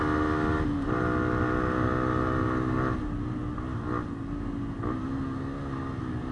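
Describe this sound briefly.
Yamaha Sniper 150's single-cylinder four-stroke engine under way, revving up with short dips in pitch at each gear shift.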